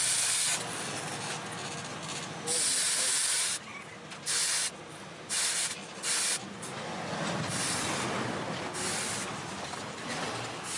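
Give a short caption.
Red-hot steel axe head dipped edge-first into quench water, again and again, to harden the edge.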